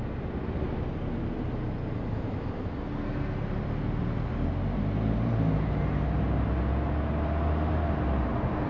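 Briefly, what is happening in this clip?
Car pulling away and accelerating.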